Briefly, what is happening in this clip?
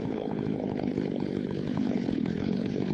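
Stihl MS661 two-stroke chainsaw cutting a white fir log.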